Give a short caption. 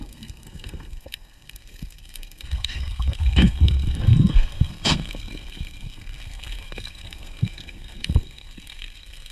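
Underwater sound heard through a diver's camera.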